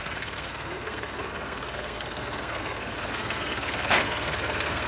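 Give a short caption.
A truck engine running steadily.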